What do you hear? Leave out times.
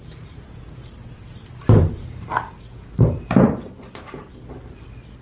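Several short knocks and clunks as the plastic housing of a partly dismantled Jon Cutter G5800 chainsaw is turned over and set down on a wooden workbench.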